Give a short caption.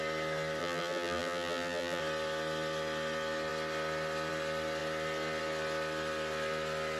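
Boat engine running steadily under way, a constant drone that holds one pitch throughout.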